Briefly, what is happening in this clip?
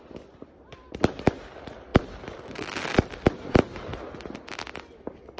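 Fireworks going off: a long run of sharp bangs from bursting rockets, some in quick succession.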